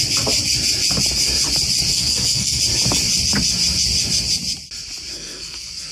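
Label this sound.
cicada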